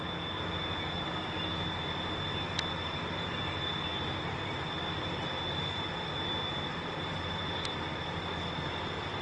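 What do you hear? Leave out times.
Towboat diesel engines running steadily under load, pushing a loaded barge tow upstream, heard as a low pulsing drone across the river.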